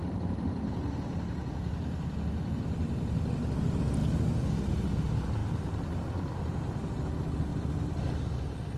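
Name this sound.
motorcycle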